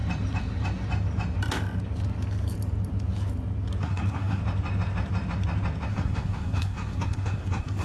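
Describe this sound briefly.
Water boiling in an electric kettle: a steady hum under a rapid, even bubbling crackle.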